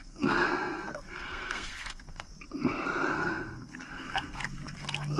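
A hooked fish splashing and thrashing at the water's surface beside the boat, in three separate bursts of about a second each.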